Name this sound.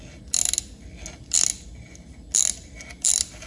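ratchet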